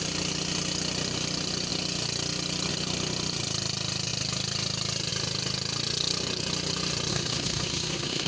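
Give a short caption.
Motorised rice thresher running steadily: the engine's constant drone, with a continuous high hiss as rice stalks are fed through the spinning threshing drum.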